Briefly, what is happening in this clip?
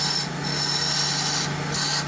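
Wood lathe running with a steady hum while a gouge cuts the spinning zelkova bowl, the cuts coming as long spells of hissing and scraping.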